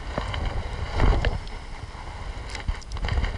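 Clicks and knocks of fishing gear being handled in a small boat, with one heavier thump about half a second in, over a low wind rumble on the microphone.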